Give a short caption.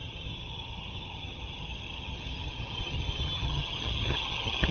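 Regner live steam model locomotives running on a garden railway.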